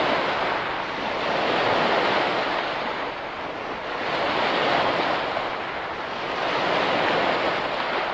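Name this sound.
waves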